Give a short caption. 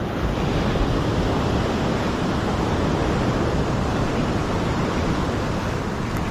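Surf washing up a beach.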